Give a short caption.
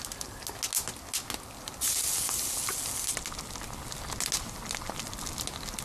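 Wood campfire crackling.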